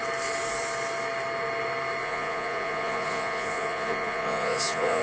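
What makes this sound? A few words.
motor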